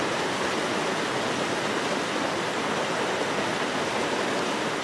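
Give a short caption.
Small mountain waterfall cascading over rocks into a pool, a steady even rush of water.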